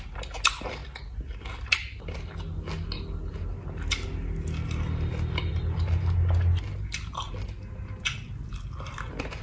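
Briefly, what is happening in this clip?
Close-miked biting and chewing of a whole lemon on a skewer, with many sharp wet mouth clicks.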